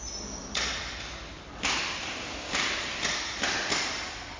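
Heavy vinyl-coated sound barrier curtain being rolled up and pressed by hand: about six short, sharp rustling bursts, coming faster over the last couple of seconds.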